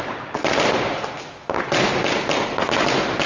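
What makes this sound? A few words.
fireworks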